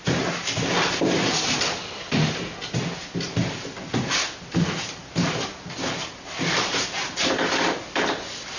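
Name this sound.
paste brush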